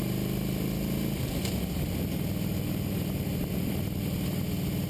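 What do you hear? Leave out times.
Motorcycle engine running under way.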